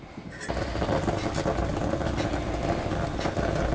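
Water simmering under a stainless steel steamer basket of diced potatoes, a faint steady hiss and bubbling with small clicks, starting just under a second in after near silence.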